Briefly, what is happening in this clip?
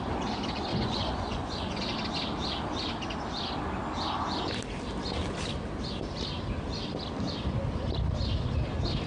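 Small birds chirping.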